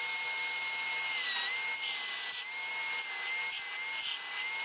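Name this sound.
belt sander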